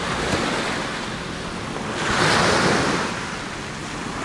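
Small waves washing onto a sandy beach, one wash swelling louder about two seconds in and then falling back, with wind on the microphone.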